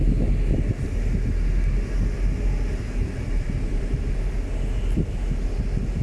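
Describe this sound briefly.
Steady low rumble of a car's engine and tyres heard from inside the cabin while it drives slowly.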